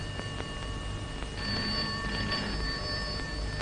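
A telephone ringing faintly, a steady ring of several tones that swells somewhat louder about halfway through.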